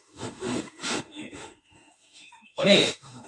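Speech: a voice talking in short phrases, with a brief quiet gap just past the middle.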